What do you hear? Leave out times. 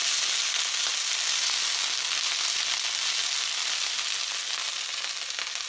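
Kale frying in a hot pan.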